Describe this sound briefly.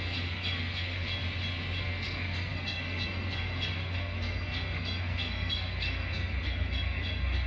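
Metra commuter train standing at the platform: its diesel locomotive runs with a steady low hum under a steady high-pitched whine.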